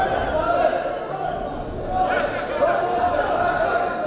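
Several voices shouting over one another from around a boxing ring, echoing in a large hall, with occasional dull thuds from the boxers' punches and footwork.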